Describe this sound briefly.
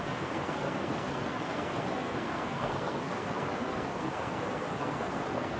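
Small mountain creek running over rocks and a little cascade: a steady rush of water.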